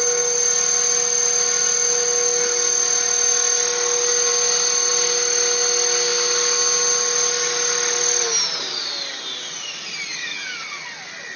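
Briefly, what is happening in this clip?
500-size radio-controlled helicopter with a scale Huey body, its motor and rotors running in a steady whine while it hovers.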